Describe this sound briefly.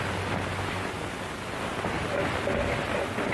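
Steady hiss and crackle of an old 1930s optical film soundtrack.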